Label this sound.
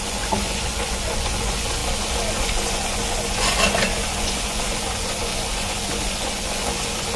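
frying oil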